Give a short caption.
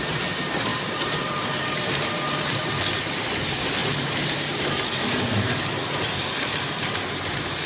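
Electric model train running along the layout's track: a steady mechanical whir with a dense patter of fine clicks.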